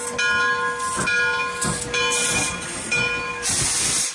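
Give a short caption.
Frisco 1630, a 2-8-0 steam locomotive, working past with its cylinder cocks open.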